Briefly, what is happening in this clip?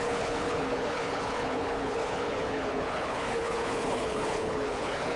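Several oval-track stock cars running at speed together, their engines a steady drone whose pitch drifts slowly as they circle the track.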